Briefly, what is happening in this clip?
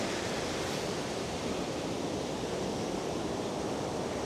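Ocean surf breaking and washing up a sandy beach: a steady, even wash of waves.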